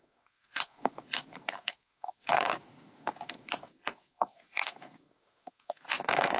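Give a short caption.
Silicone bubbles of a cube-shaped pop-it fidget ball being pressed by fingers, giving an irregular run of sharp pops and clicks, a few louder than the rest.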